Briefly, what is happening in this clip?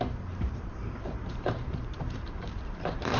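Hand tools clicking, scraping and knocking on metal service-entrance cable straps as they are worked loose from the house wall. Scattered sharp clicks, with a few louder knocks.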